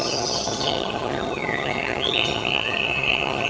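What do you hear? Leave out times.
Several songbirds singing and chirping in quick, overlapping phrases over a steady background hum.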